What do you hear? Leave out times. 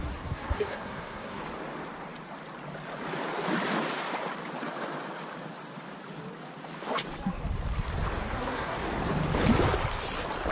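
Small sea waves washing in over a shallow, stony shore.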